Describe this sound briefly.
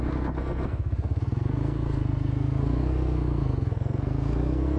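A small motorboat's engine running steadily.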